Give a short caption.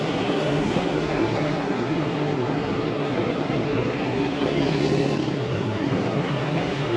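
Steady road noise of riding through city traffic on a motorbike: scooter and car engines running, with tyre and wind noise.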